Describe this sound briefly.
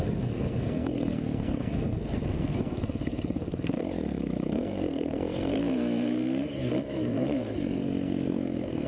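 Motocross dirt bike engine heard close up from on the bike, revving up and falling back over and over as it rides a dirt track.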